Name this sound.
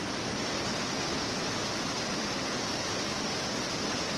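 rushing water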